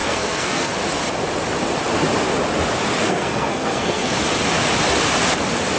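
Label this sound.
waves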